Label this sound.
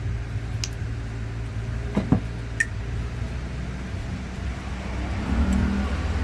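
metal tools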